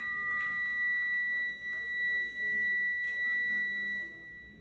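Electric guitar amp feedback: a steady high-pitched squeal held for about four and a half seconds, with a second, lower tone in the first second and a half, then cutting out near the end.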